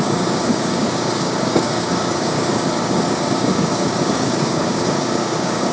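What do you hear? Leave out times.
Passenger boat's engine running steadily under way, with the rush of its churning wake and wind buffeting the microphone.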